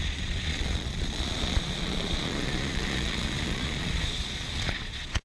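Wind buffeting the microphone during a zipline ride, with a steady high whir over it that fits a trolley running along the steel cable. The sound cuts off abruptly to silence near the end.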